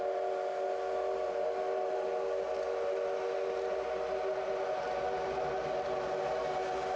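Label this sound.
steam whistle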